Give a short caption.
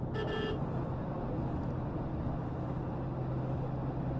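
Steady road noise of a car being driven, an even low drone of engine and tyres.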